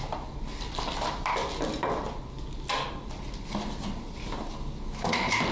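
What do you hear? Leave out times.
Metal mounting brackets knocking and clinking as they are lifted out of a cardboard box and set down on a wooden table, in a string of short knocks.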